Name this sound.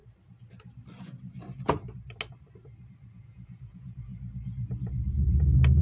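subwoofer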